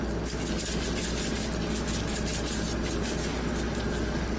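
A large stockpot of seasoned water heating on a stove burner: a steady low hum with faint, irregular ticks and crackles.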